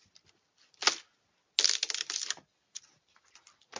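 Dry dead cedar branches being snapped off a tree by hand: one sharp crack about a second in, then a longer run of cracking and crackling a little under a second later.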